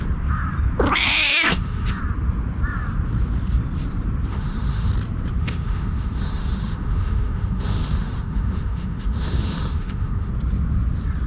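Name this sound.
cat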